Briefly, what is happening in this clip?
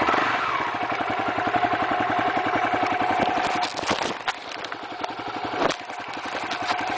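250cc Honda motorcycle engine running under way, its pitch rising and falling with the throttle.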